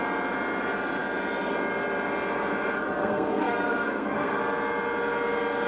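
O gauge Conrail diesel locomotives running, their onboard sound system playing a steady diesel engine sound over the rumble of wheels on three-rail track. The engine sound shifts in pitch a little past halfway through.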